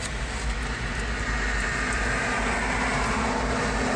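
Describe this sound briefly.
A freight train of empty autorack cars rolling past, with a road vehicle passing close by.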